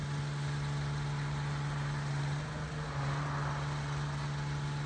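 Forestry bucket truck's engine running at a constant speed: a steady, unchanging hum with a faint hiss rising briefly about three seconds in.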